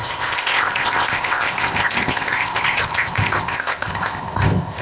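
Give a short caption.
Audience applauding.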